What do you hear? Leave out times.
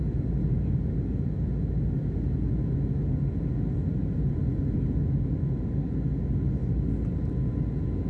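Jet airliner cabin noise during the climb after takeoff: the engines and rushing airflow make a steady low rumble, heard from a window seat inside the passenger cabin, with a faint steady high tone over it.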